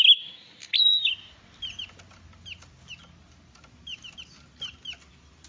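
Caged perenjak (prinia) calling with short, sharp, high chirps. The first half-second is loud over background noise; after a brief gap the chirps go on fainter, about three a second.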